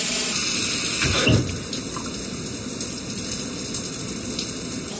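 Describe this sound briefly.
Water running steadily from a tap.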